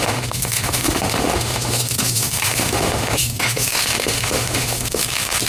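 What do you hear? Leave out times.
Blocks of dyed chalk being snapped and crushed in the hands, crunching and crumbling into pieces and powder with a continuous run of sharp cracks and crackles.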